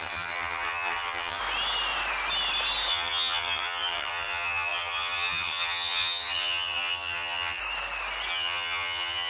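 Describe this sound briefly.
Audience applauding steadily after a speech, with high wavering tones over the clapping.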